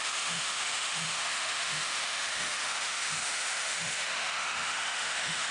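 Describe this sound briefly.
Class 50 steam locomotive blowing steam from its open cylinder drain cocks.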